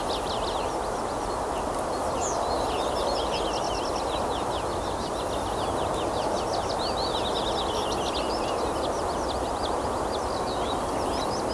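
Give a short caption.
Small songbirds singing quick, high trills and chirps over a steady rushing background noise.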